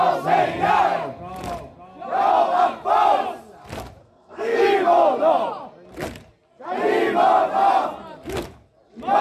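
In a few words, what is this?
chanting crowd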